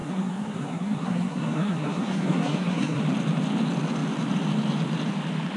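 OO gauge model train running along the track: a steady low rumble of wheels on rails, slightly louder in the middle, with a few faint clicks.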